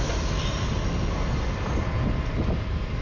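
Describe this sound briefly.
McCormick X7.624's 6.7-litre six-cylinder diesel working steadily under load pulling a five-furrow reversible plough, mixed with wind rumble on the microphone. Scattered short knocks and scrapes come from soil and clods against the plough bodies.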